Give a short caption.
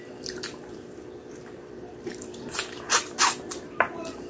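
Close-up wet chewing and lip smacking of someone eating saucy braised pork hock with rice by hand.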